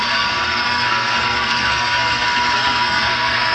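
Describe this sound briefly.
Model railroad train with a sound-equipped diesel locomotive running on, a steady mechanical hum.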